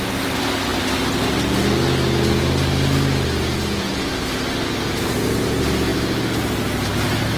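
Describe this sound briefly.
Rushing creek water.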